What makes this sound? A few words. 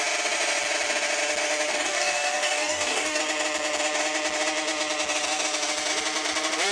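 motorcycle engine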